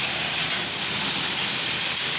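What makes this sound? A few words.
tractor engine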